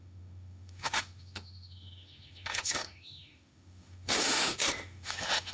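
Bicycle chain jammed by a twig being worked free by hand: a few sharp metallic clicks, then a loud rattling clank about halfway through and a couple of smaller rattles.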